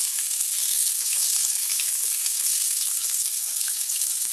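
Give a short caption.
Pastry-wrapped meat boti rolls deep-frying in hot oil in a pan: a steady crackling sizzle.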